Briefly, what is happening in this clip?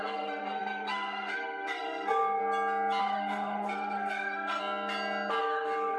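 Church bells ringing continuously.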